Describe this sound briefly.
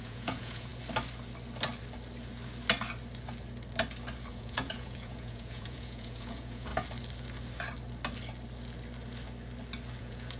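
Glass noodles, napa cabbage and bean sprouts sizzling in a stainless steel skillet, tossed with two utensils that scrape and clack against the pan in quick, irregular strokes.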